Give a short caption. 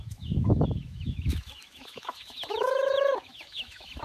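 A flock of chickens clucking and calling, with a busy chatter of short high calls throughout and about three loud, drawn-out squawks that rise and fall in pitch. Bouts of low rumbling noise come and go and are the loudest part.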